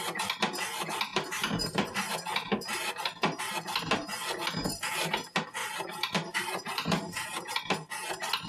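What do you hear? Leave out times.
Steady, rapid metallic clicking and clatter from a hand-operated rope-cutting test rig, its weighted carriage drawing a CPM 15V laminated knife blade through rope stroke after stroke.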